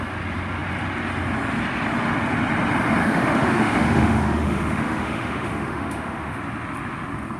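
A car driving past: tyre and engine noise that swells as it approaches, is loudest about three and a half seconds in, then fades away.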